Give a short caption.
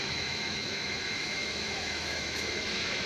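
Hot foil slitter-rewinder running at speed, slitting foil into narrow strips and winding them onto cores: a steady mechanical whir with a high, unchanging tone on top.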